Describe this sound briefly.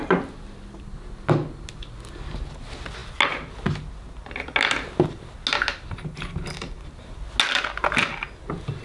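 Cast-iron and steel parts of a Stanley Bedrock No. 608 jointer plane being handled and set down on a wooden workbench while it is taken apart.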